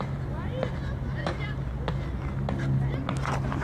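Sneakers landing on a rubberised running track as a man jumps through a row of mini hurdles: about ten light, irregularly spaced impacts.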